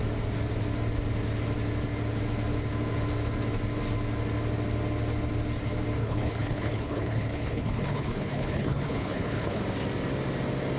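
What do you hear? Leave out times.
Interior ride sound of a Nova Bus LFX city bus under way: its Cummins ISL9 diesel runs with a steady low hum, over continuous road and body noise.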